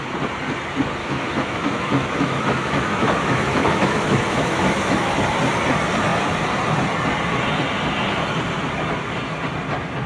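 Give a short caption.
Furness Railway No. 20, an 1863 Sharp, Stewart 0-4-0 steam locomotive, working a train towards and past.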